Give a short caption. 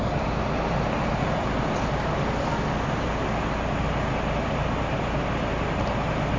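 Diesel coach engines idling and moving through a bus station, a steady low rumble.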